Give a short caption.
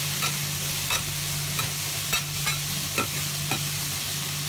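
Cubes of beef searing on a flat steel teppanyaki griddle: a steady sizzle, with scattered sharp taps and scrapes of a metal spatula on the plate as bean sprouts are pushed about. A low steady hum runs underneath.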